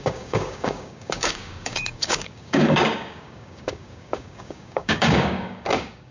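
Quick footsteps on a hard floor, then clicks of a door lock and handle and the door swinging open. About two seconds later the door shuts with a thud, followed by a few small clicks.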